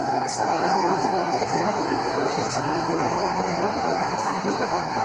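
Vande Bharat Express electric train set passing through the station at speed: a loud, steady rush of wheels on rail and air as the coaches go by.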